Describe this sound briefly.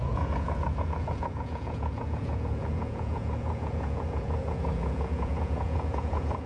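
Diesel engine of a Shantui DH7C2 crawler bulldozer working under load while pushing soil, with a steady low rumble.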